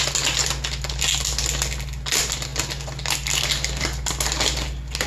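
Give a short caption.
Foil wrapper of a Topps Chrome trading-card pack crinkling and tearing as it is opened, in a string of sharp crackles.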